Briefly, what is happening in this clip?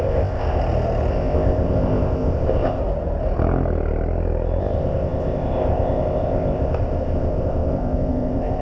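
Muffled, indistinct voices over a steady low rumble of street traffic, with the microphone close to the wearer's clothing.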